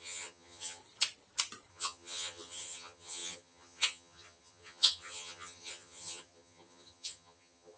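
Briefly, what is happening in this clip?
Close-up eating sounds: chewing and lip-smacking with many sharp mouth clicks, and fingers mixing rice on a metal plate.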